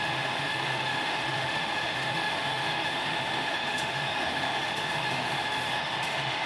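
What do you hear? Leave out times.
Paulimot PM4000 metal lathe running, its motor and drive giving a steady whine.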